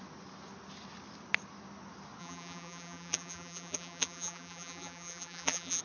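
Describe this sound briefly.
Footsteps on dry leaf litter and wood chips.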